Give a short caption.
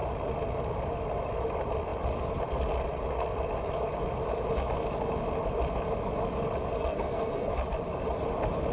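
Steady rushing and humming from a bicycle riding along an asphalt street: wind on the handlebar-mounted camera's microphone over tyre and road noise, with a constant low rumble and an even hum.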